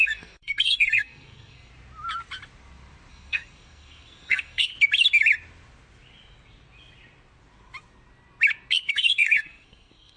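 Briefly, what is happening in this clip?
Red-whiskered bulbul singing.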